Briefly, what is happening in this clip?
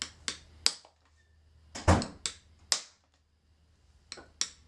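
Light taps on a duct-tape-wrapped tamp, driving a bicycle fork's crown race down onto the steerer tube to seat it against the fork crown.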